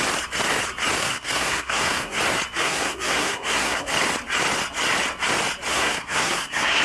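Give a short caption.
Two-man crosscut saw cutting through a white pine trunk.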